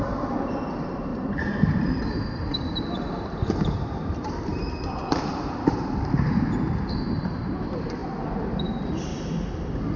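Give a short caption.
Badminton play in a large, echoing sports hall: scattered sharp racket hits on the shuttlecock and many short, high squeaks of court shoes on the wooden floor, over a steady murmur of voices.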